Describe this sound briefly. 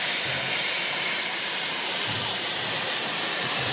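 Steady hiss of steam escaping from the front end of the LNWR 'Coal Tank' 0-6-2T steam locomotive 58926, with irregular low rumbles underneath.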